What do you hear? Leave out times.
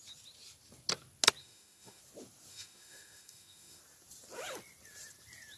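Handling noises in grass: a couple of sharp clicks and short rustles as a soft cooler bag is moved and set down, with faint bird chirps.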